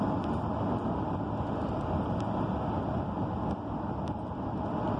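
Steady engine and road noise heard inside a truck's cab while driving.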